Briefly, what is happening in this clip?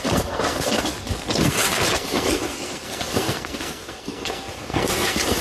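Footsteps on snowy, icy ground: irregular steps.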